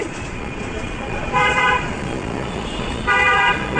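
A vehicle horn honking twice on the street, two steady single-pitch blasts about a second and a half apart, the second a little longer, over a background of traffic noise.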